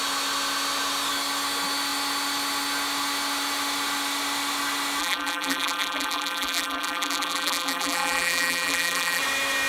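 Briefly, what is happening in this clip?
CNC router spindle running with a steady whine while its quarter-inch flat bit cuts slots in a pine board.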